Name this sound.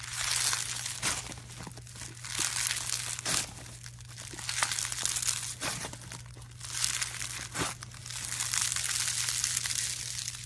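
slime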